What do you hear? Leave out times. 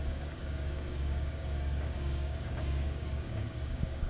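Komatsu hydraulic excavator's diesel engine running steadily under digging load, with occasional sharp knocks and scrapes of the bucket on soil and rock.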